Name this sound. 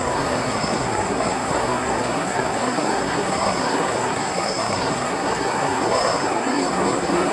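insect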